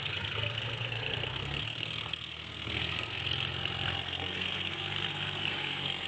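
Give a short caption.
John Deere 5036 D tractor's diesel engine running hard under load as it pulls a heavily loaded trolley of soil through loose sand.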